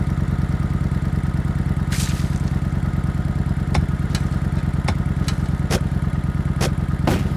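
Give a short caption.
An engine runs steadily on site.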